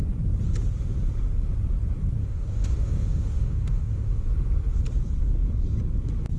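Wind buffeting the microphone as a steady low rumble, with a few faint light clicks scattered through it.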